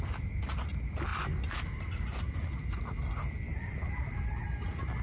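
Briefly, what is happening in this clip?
Otters chewing and crunching fish: a run of irregular crunches and wet clicks.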